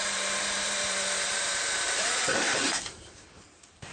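Cordless drill running steadily as it bores a rivet hole through a metal armor plate, stopping about two seconds in. A brief louder burst of sound follows.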